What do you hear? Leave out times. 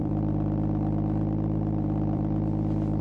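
BMW 240i's 3.0-litre turbocharged straight-six idling steadily through a fitted BMW M2 exhaust system, a loud, even burble from the quad tailpipes with no revving.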